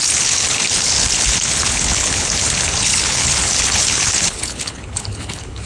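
Food frying in hot oil in a pan: a dense, steady sizzle that falls away about four and a half seconds in, leaving lighter scattered crackles.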